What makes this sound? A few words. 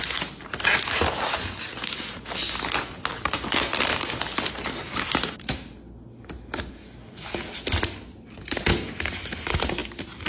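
paper towel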